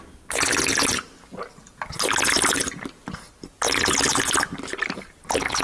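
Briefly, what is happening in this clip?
Someone drinking from a drinking fountain.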